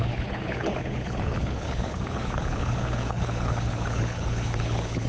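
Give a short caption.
Wind buffeting the microphone and mountain bike tyres rolling on a dirt trail while riding.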